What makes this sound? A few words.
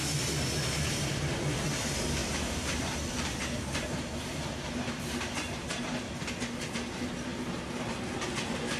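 passenger train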